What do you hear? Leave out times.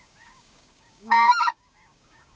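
Goose calling.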